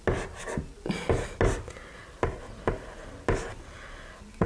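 Chalk on a blackboard being drawn in short strokes: about eight sharp taps with light scratching between them.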